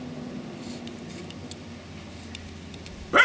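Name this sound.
animal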